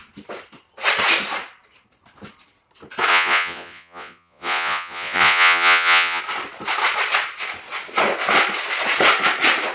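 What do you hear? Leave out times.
Wallpaper being pressed and smoothed onto a wall by hand: bursts of paper rubbing and rustling against the wall, with short pauses between strokes.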